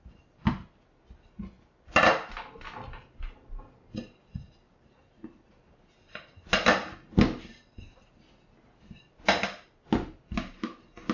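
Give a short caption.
Irregular knocks, clacks and short scrapes of a wooden rolling pin and a metal bench scraper handled on a stainless steel counter.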